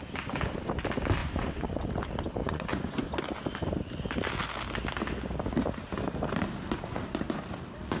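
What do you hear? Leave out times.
Many fireworks and firecrackers going off at once, a dense, unbroken barrage of overlapping bangs and crackles.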